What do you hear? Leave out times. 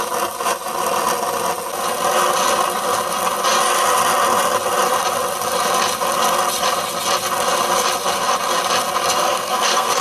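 Flame of a Donmet 132A micro gas-welding torch hissing steadily while welding a steel water pipe, with small irregular crackles.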